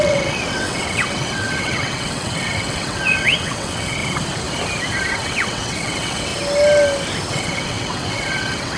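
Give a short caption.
Night-time outdoor soundscape.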